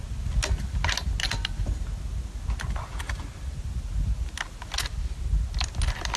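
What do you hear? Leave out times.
Scattered sharp clicks and knocks of a bolt-action rifle being handled on a shooting rest.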